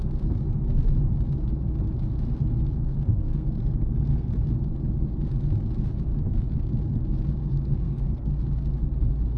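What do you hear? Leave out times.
A car driving along a road: a steady low rumble of engine and tyre noise, with a few brief bumps.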